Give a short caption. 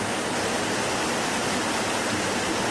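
Waterfall rushing steadily: an even, unbroken wash of falling water with no change in level.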